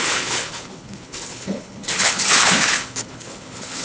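Tissue paper rustling and crinkling as it is pulled out of a gift box and the cloth dust bag underneath is handled. It comes in two spells, the louder one about two seconds in.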